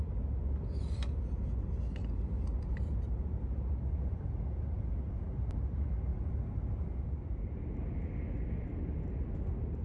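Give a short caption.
Cabin noise of a Hokuriku Shinkansen E7/W7-series bullet train running at speed.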